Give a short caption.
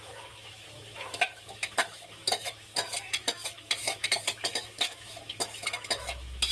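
Onion-tomato masala paste sizzling faintly in hot oil in a steel kadai.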